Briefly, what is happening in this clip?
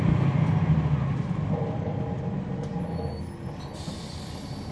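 Inside a NABI 40-SFW transit bus.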